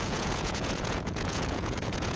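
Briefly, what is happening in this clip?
Wind rushing over the microphone of a moving vehicle, with steady engine and tyre noise from driving on a dirt road.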